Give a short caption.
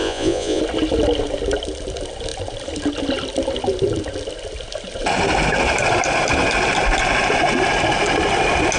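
Water heard through a submerged camera: a muffled, gurgling and bubbling rush that changes abruptly several times as the clips change.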